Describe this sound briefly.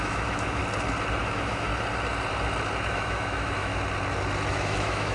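Antique farm tractor engines running steadily under load while pulling plows through the soil.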